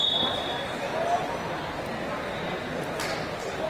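A referee's whistle blows once, a single clear shrill note lasting about a second, over the steady murmur of a crowded wrestling hall.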